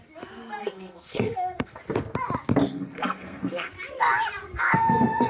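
Young children's voices and chatter in a small room, with several sharp knocks. Near the end one voice holds a single high note for under a second.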